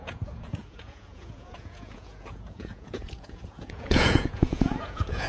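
A runner's footsteps on a paved path, light regular strikes a few times a second. From about four seconds in, loud heavy panting breaths close to the microphone.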